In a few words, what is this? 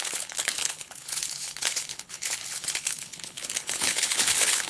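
plastic bag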